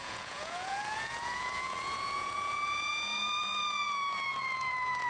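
Fire truck siren winding up in a slow rising wail over about three seconds, then gliding slowly back down. A second siren sounds beneath it at a steadier pitch.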